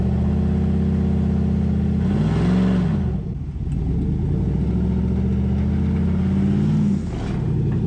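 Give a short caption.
2022 Chevrolet Silverado ZR2's 6.2-litre V8 under throttle in three long pushes.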